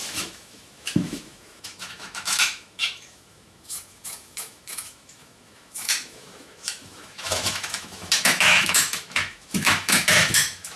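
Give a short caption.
Fabric scissors cutting through fleece fabric in irregular bursts of snips, with fabric rustling and small handling clicks between them.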